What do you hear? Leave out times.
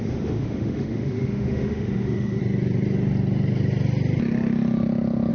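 A vehicle engine running steadily on the move, with road and wind noise.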